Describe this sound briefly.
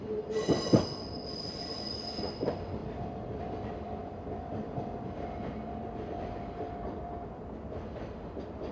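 Freight wagons of a DD51-hauled freight train rolling past, with wheels clattering over rail joints and brief high wheel squeals.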